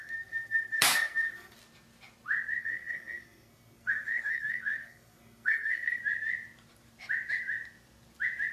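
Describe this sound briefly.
Chow puppy whining.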